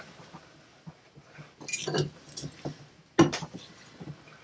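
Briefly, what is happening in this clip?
Metal clinks and knocks from a wrench working the forcing screw of a jaw-type bearing puller on an electric motor's armature shaft as a bearing is pulled off.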